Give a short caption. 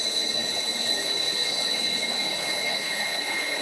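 Funicular haulage drive running through one trip: electric motor and Radicon gearbox turning the big sheave wheel.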